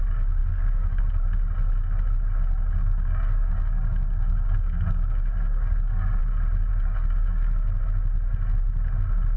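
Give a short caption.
Ikarus C42 ultralight's 100 hp Rotax 912 four-cylinder engine and propeller running steadily, with no change in speed.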